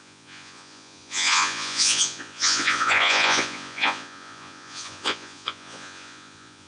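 Sheets of hole-punched notebook paper being turned over: a crisp rustle and crinkle lasting a couple of seconds, then a few light ticks as the page settles.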